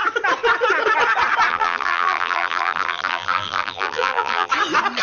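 Laugh track: many people laughing together in a dense, continuous wash, cutting off suddenly at the end.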